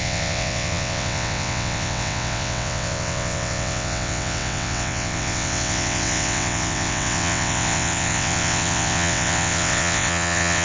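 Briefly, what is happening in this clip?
Engine of a portable bandsaw sawmill running steadily.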